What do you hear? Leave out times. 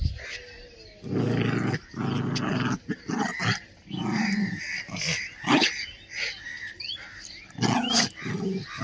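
Two Indian Spitz dogs play-fighting, growling and snarling at each other with the odd bark, in short irregular bursts all through.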